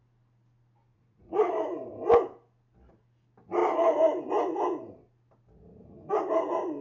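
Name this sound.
dog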